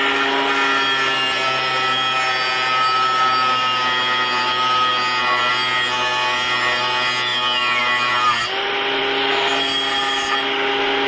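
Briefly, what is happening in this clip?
Milwaukee cordless angle grinder grinding steadily against an ATV swingarm, taking the old spot-welded mounts off, with a continuous whine over the scrape of the disc on metal.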